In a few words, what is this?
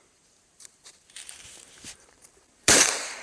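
shotgun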